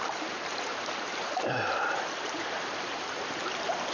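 Shallow river current flowing steadily around a wading angler's legs. About two seconds in, a person makes a short vocal sound that falls in pitch.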